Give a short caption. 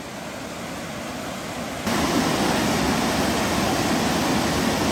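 Water rushing down a small cascading waterfall over stepped rock ledges: a steady wash of white-water noise.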